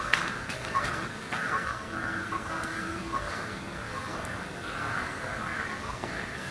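Birds calling over and over, about one call every half second.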